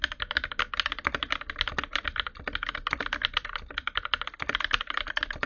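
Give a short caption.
Fast, continuous typing on an aluminium NK65 mechanical keyboard with NovelKeys Cream linear switches lubed with Krytox 205g0 and fitted with TX switch films, under GMK doubleshot keycaps.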